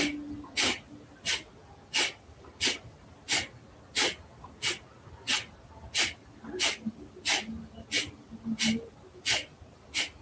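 Kapalabhati breathing: sharp, forceful exhalations through the nose in a steady rhythm of about three every two seconds, each a short puff of breath.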